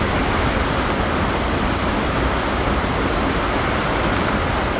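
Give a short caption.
Steady outdoor background noise, like wind or distant hiss, with about six faint, short, falling chirps from a small bird scattered through it.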